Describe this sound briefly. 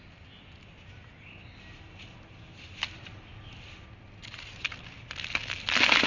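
Dry red brick sand crumbled between bare fingers.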